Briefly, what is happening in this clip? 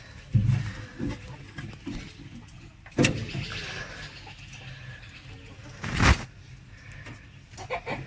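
Hand tools knocking and clinking against metal fittings and hoses in a car's engine bay as a hose and transmission-line fitting are undone, in scattered sharp knocks.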